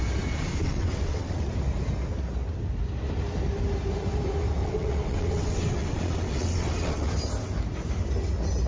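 Steel iron-ore hopper wagons of the Mauritanian ore train rolling past close by: a steady, heavy rumble of wheels on rail, with a faint squealing tone from the wheels in the middle.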